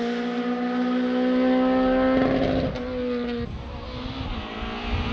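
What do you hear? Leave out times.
Rally car engines at full throttle, revving up through the gears, with sudden breaks at each gear change and lift of the throttle. The engine note rises and falls loudly several times.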